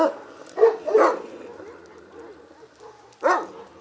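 A dog barking: three barks in the first second and a half, then one more near the end.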